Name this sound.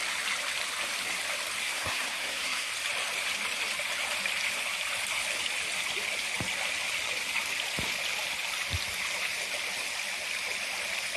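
stream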